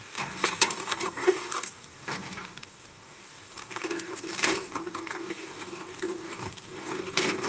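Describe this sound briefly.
Budgerigar chicks in the nest box giving a rapid, raspy chittering in repeated bursts, mixed with sharp clicks and knocks on the wooden box.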